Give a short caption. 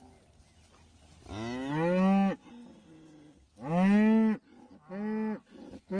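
Beef cattle mooing, six calls in all: the first fainter, and the last four short and coming quickly one after another.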